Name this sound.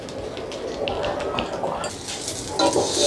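stirring pot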